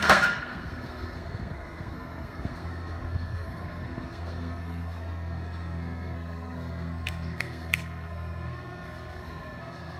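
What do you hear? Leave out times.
Cessna 421A landing gear being cycled on jacks.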